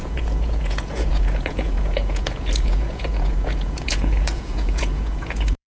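Close-miked mouth chewing a mouthful of roti John (soft bread with meat and egg filling), with many small wet mouth clicks over a low steady hum. The sound cuts out completely about five and a half seconds in.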